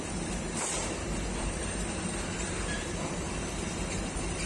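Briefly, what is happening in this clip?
Lavash dough sheeting machine running with a steady low rumble and hum.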